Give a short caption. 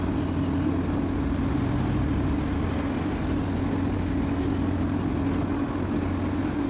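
Diesel engine and hydraulics of a crawler-mounted rotary piling rig running steadily as it drills a pile bore, with a constant low drone.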